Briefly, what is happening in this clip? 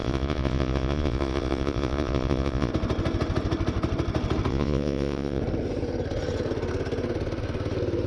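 A few knocks.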